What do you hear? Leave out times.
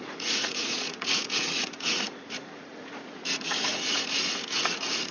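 Fishing reel being cranked in three spells of rapid ratcheting gear clicks while a hooked mahi-mahi is reeled in, with a steady low hum underneath.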